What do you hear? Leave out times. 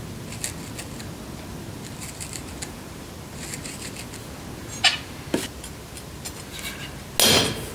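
Hammer striking a centre punch on a leaf spring steel knife blank lying on an anvil.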